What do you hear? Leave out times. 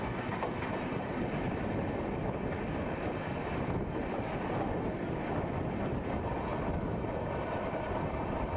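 Jan Shatabdi Express passenger train running at speed, a loud, steady rumble of wheels on the rails.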